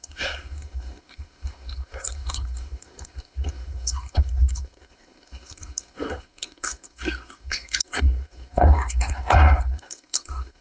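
Close-miked chewing and small wet mouth clicks of someone eating a soft Indian sweet, with two louder knocks close together near the end.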